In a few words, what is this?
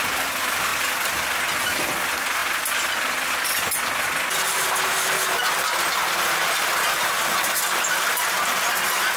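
tractor engine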